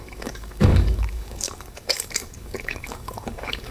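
Close-miked eating sounds: one loud bite about a second in, then chewing with small crunchy clicks and crackles.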